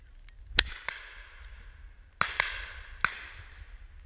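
Five shotgun shots from the line of guns, the loudest about a second in, then a close pair and a single shot later on, each trailing off in an echo. Wind rumbles on the microphone throughout.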